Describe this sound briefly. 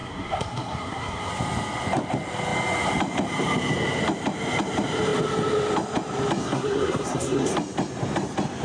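JR Kyushu 885 series electric limited-express train passing at speed, its wheels clicking rapidly over the rail joints.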